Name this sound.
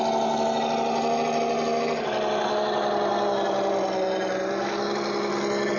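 RC truck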